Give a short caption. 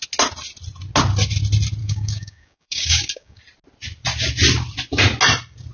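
Aluminium foil crinkling and rustling under hands spreading oil over it and handling a stuffed tilapia on it, in uneven bursts.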